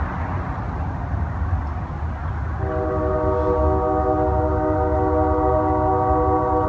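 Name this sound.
train horn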